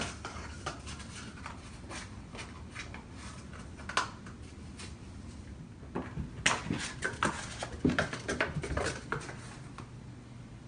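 Cardboard toilet-paper tube batted and knocked about on carpet by a cat, with scuffs of paws: scattered light taps, thickest in a flurry over the second half.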